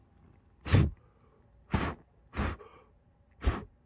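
Four short, sharp puffs of breath blown at a burning solvent-soaked cotton swab, putting the flame out.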